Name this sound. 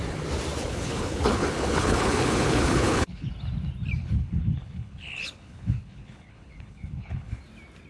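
vehicle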